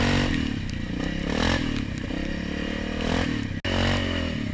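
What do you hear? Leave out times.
ATV engine running under load on a rough trail, its revs rising and falling over and over as the throttle is worked.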